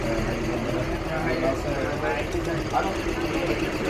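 Tajima multi-needle embroidery machine running with a steady hum as it stitches a design onto a cap, under faint background voices.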